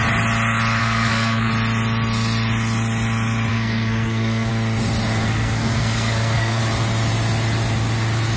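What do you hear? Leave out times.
Engine-driven inflator fan running steadily, blowing air into a hot-air balloon envelope during inflation, with the balloon's propane burner firing into the envelope's mouth.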